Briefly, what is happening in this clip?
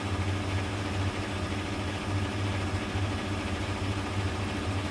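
Petrol-station fuel dispenser pump running steadily as petrol flows through the nozzle into a car's tank, a constant low hum.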